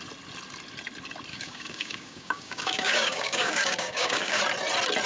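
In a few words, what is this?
stirring pot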